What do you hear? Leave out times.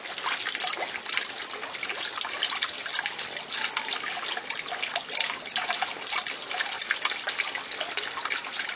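Garden pond water trickling and splashing steadily, a dense patter of small drops and splashes.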